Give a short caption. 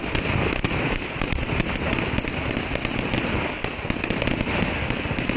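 Kerala temple fireworks (vedikkettu) going off in a rapid, dense string of loud firecracker bangs.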